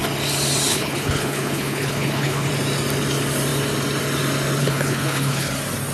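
A motorboat's engine making a steady, unchanging drone as the boat passes out on the lake.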